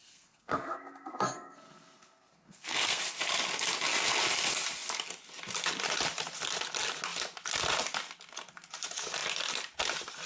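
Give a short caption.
A Popeyes paper sandwich bag crinkling and rustling in repeated bursts as it is handled and opened.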